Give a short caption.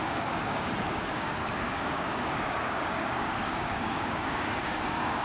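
Steady noise of highway traffic.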